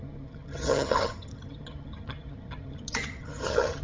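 A person eating thick udon noodles: two short bursts of mouth sounds, about a second in and again about three seconds in.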